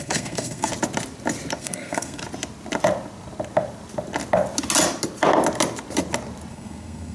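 Screwdriver working the hot-wire terminal screw of an L5-30 twist-lock receptacle on a generator's control panel: irregular small metal clicks and taps, with a few sharper ringing ones in the middle.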